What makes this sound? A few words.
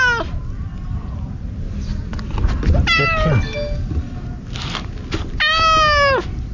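cat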